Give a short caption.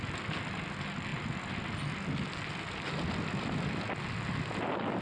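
Small motor scooter engine running steadily while being ridden, with wind on the microphone and scattered knocks.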